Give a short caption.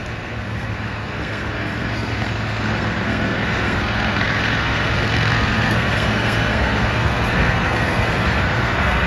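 Low, steady mechanical rumble with a hum, growing gradually louder.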